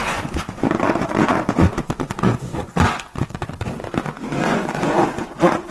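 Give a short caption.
Inflated latex balloon handled in bare hands: rubber squeaking and rubbing against the skin, with irregular sharp taps and thumps, the loudest a few single knocks scattered through.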